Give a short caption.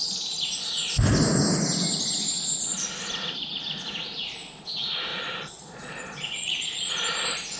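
Crackly handling of a firelighter packet and matchbox.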